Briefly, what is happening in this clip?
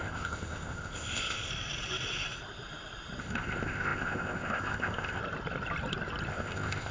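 Scuba diver breathing through a regulator underwater.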